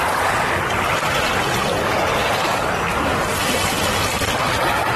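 Small waves lapping on a gravel shoreline, with a steady hiss of light wind.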